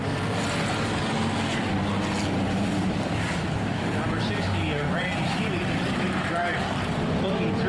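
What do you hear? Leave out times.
Engines of a field of enduro race cars running laps on a dirt oval, a continuous mix of engine noise whose pitch rises and falls as cars pass, with spectators' voices mixed in.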